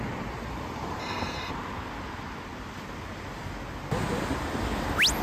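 Steady outdoor street noise, like road traffic, with a short high tone that sweeps sharply down in pitch about five seconds in.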